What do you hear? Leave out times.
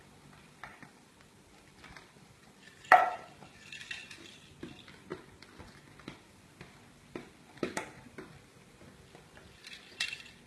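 Scattered small knocks and clatters of plastic toys and a plastic bottle being handled and dropped on a bamboo mat.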